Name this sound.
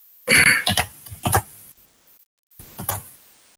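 breath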